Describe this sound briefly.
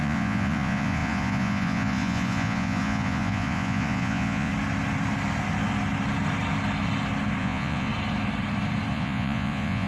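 Distant tractor engine running steadily under load while mowing grass, a low even hum that slowly fades as the tractor moves away.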